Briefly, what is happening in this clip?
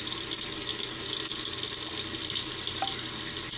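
Thin stream of water running from a bathroom faucet into a porcelain sink, a steady splash, with many small irregular clicks and splashes as a cat laps from the stream.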